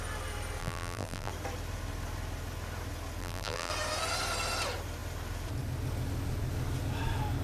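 Vehicle engines running steadily at idle, with a brief high whine lasting about a second around the middle and the engine note picking up a little near the end.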